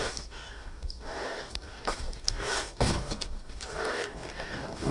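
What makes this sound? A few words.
handling noise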